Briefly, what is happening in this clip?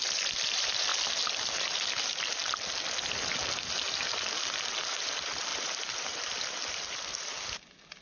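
Hot oil sizzling in a kadhai on a wood fire. Whole spices (cumin seeds, bay leaves) fry first.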